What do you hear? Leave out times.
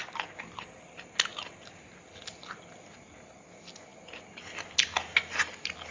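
A person biting and chewing crunchy food close to the microphone, in irregular sharp crunches with quieter chewing between them.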